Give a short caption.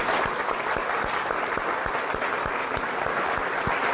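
Audience applauding.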